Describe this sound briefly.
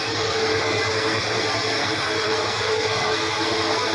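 Steady mechanical hum with an even hiss, as of a small motor running in the room.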